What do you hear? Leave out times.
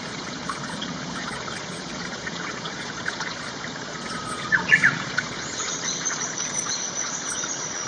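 Shallow stream trickling and babbling over stones and twigs, at a low level. A few bird calls sound over it.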